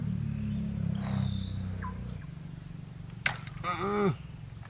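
Steady high-pitched insect drone from the surrounding jungle, with a sharp click about two thirds of the way through and two short voice-like sounds, each rising then falling in pitch, near the end.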